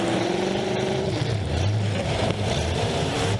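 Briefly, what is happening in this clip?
A demolition derby car's engine, exhausting through short open pipes straight up through the hood, revving up and dropping off over and over.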